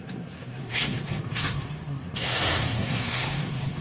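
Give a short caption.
Dry salak palm fronds and fallen leaf litter crackling and snapping as they are handled and stepped on.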